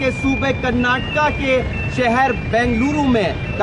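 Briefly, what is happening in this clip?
Mostly speech: a man talking over road traffic noise.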